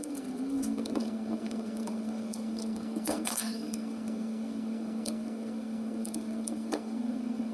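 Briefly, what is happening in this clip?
Scattered small metallic clicks and clinks of pliers, a soldering iron and wires being handled on an old tube radio's sheet-metal chassis, with a few sharper taps.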